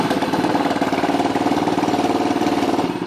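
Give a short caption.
Modified Predator 212cc single-cylinder four-stroke engine on a John Deere mower go-kart, running hard and revving up and down as the kart is driven.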